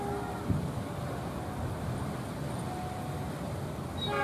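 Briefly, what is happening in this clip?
Train horn sounding a chord of several notes in three blasts.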